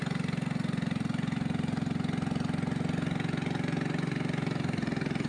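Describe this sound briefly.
Small boat's engine running steadily under way.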